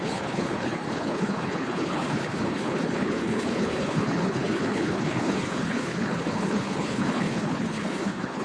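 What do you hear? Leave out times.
Freight train of tank cars rolling past: a steady rumble and rush of steel wheels on rail with some clicks.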